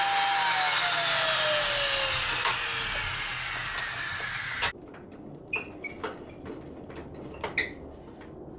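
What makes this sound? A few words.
table saw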